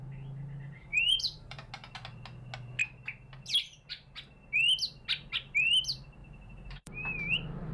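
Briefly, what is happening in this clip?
White-rumped shama (murai batu) singing: clusters of loud, quick rising whistled notes, with short clicks and chips between phrases.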